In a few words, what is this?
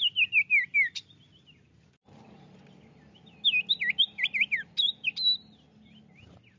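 common iora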